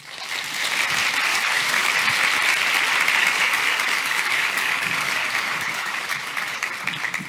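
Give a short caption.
Audience applauding.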